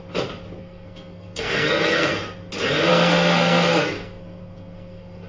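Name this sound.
mixer grinder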